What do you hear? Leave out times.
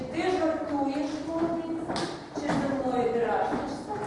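A high-pitched voice, most likely a woman's, speaking lines in a large, echoing hall, with a few dull thumps.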